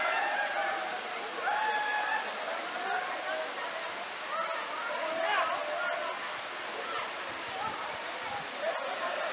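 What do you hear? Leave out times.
Steady rush of a waterfall pouring into a rock pool, with a crowd of people chattering and calling out over it throughout.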